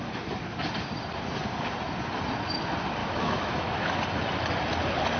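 Miniature live-steam locomotive hauling a passenger train along the track, growing louder as it approaches, with a run of clicks from the wheels and rails.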